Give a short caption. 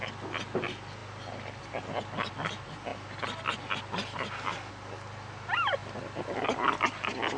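Young howler monkeys play-fighting: scuffling and short vocal noises.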